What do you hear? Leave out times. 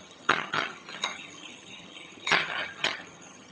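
Glass bowls clinking and knocking against the rim of a glass mixing bowl as dry ingredients are tipped in, about a dozen sharp clinks in irregular groups of one to three.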